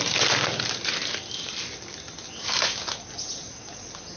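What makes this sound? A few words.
rustling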